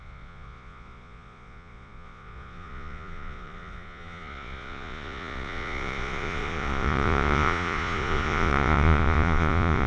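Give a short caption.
Yamaha MT-09 three-cylinder motorcycle engine accelerating.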